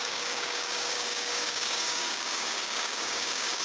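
Street sweeper truck running close by: a steady, even rushing noise from its engine and sweeping gear, with a faint steady whine held through it.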